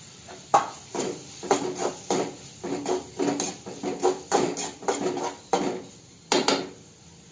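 A steel spoon clinks and scrapes against a steel kadai while stirring, about twice a second, with a short metallic ring after each stroke. The strokes start about half a second in and stop about a second before the end.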